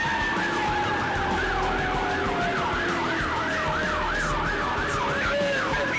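Fire engine siren in a fast yelp, heard from inside the cab. A second, steadier siren tone slowly falls in pitch beneath it.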